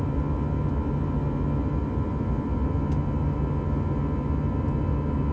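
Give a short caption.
Steady in-cabin noise of an Airbus A321 climbing out after takeoff: its CFM56 turbofan engines running at climb power, a dense low rumble with a steady hum on top. A few faint clicks.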